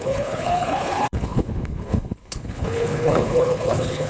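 Golf cart motor whine rising in pitch as it speeds up, cut off suddenly about a second in; after a short gap a steady whine with a low rumble as the cart drives along.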